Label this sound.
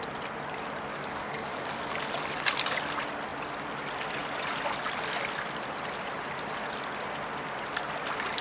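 water lapping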